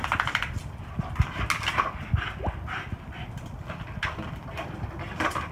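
Small dog making noises as it plays with a paddle, with one short rising whine about two and a half seconds in.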